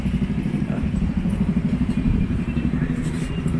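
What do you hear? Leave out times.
A motor vehicle engine running steadily close by, a low, evenly pulsing rumble.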